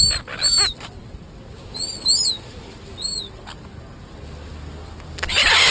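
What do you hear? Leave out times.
Red-billed gulls squawking close by.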